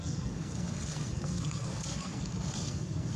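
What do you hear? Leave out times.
Steady low outdoor rumble.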